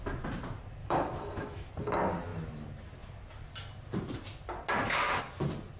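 A dinner plate set down on a wooden table, then cutlery and dishes clinking and knocking in a few separate bursts, the loudest about five seconds in, over a low background hum.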